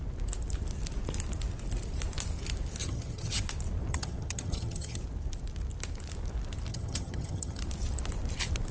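Wood campfire burning, with frequent sharp, irregular crackles and pops of the logs over a steady low rumble.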